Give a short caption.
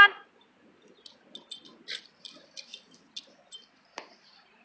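Swish of a tennis ball flung from a Chuckit launcher.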